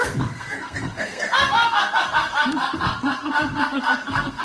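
Laughter: a run of quick, rhythmic 'ha-ha' pulses, about five a second, starting about one and a half seconds in.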